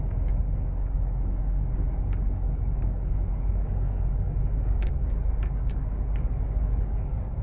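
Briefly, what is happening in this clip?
Heavy truck cruising on a highway, heard from inside the cab: a steady, loud low rumble of engine and road noise, with a few faint clicks and rattles scattered through.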